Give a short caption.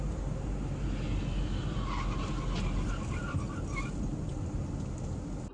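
Steady, loud road and engine noise heard inside a moving car on a highway.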